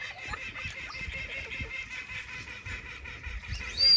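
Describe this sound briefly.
Ducks in a pen giving a few soft calls over a steady high-pitched background drone.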